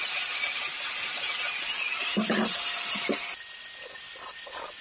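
Handheld angle grinder spinning free with a steady high whine, not cutting, with a short louder burst of noise about two and a half seconds in. It stops suddenly about three and a half seconds in, leaving faint knocks of handling.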